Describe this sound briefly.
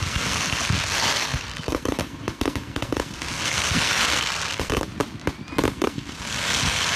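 Fireworks going off.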